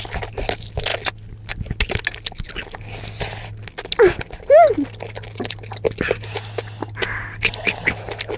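Spoon and fork clicking and scraping against a ceramic plate, mixed with close-up chewing and biting sounds, over a steady low hum.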